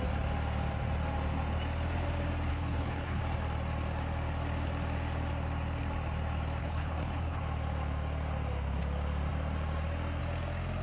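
Tractor diesel engine running steadily under load while pulling a disc plough through hard, dry soil.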